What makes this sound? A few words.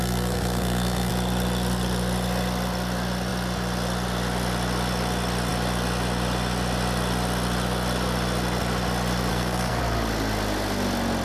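welder generator engine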